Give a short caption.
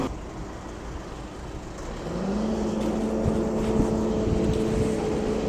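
Engine of a mobile boat hoist (travel lift) running under load while it carries a narrowboat.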